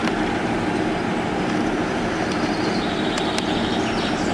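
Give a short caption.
Steady mechanical hum holding several tones over a low rumble, like a running diesel engine or generator.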